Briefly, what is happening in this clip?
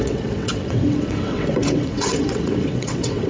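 Cutlery clicking against a dish, with chewing and crunching of crispy chicken salad in scattered short clicks and crunches.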